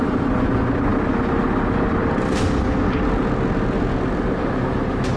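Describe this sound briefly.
JCB telescopic handler's diesel engine running steadily under load as its boom lifts a steel footbridge out of the water.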